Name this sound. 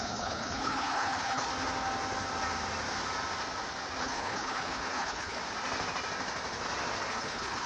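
train horn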